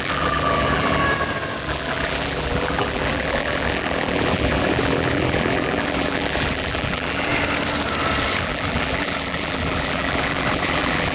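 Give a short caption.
Bobcat E45 mini excavator's diesel engine running steadily with its hydraulic brush cutter spinning, cutting grass and brush.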